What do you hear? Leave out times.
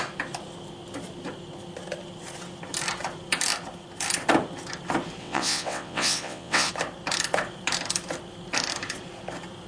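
Hand socket ratchet clicking in quick runs as it drives in the 10 mm bolts holding an under-hood fuse box.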